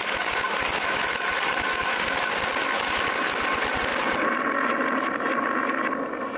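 Dozens of glass marbles rolling down zigzag grooves carved in pine boards, a dense continuous rattle of fast clicks as they knock against each other and the wood.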